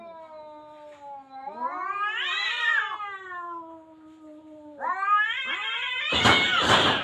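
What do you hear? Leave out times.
Domestic cats caterwauling at each other in a threatening standoff: a series of long, wavering yowls that rise and fall in pitch.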